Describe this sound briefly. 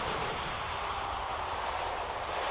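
Boeing 747-8F's four GEnx-2B turbofans running loud in reverse thrust during the landing rollout.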